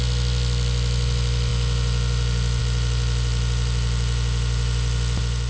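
A steady low hum with many even overtones, unchanging in pitch and level, like a machine or electrical drone.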